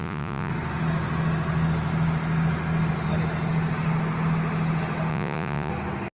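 Engine of a motorized outrigger boat (bangka) running steadily under way, a low drone under a rush of wind and water noise. All of it cuts off abruptly near the end.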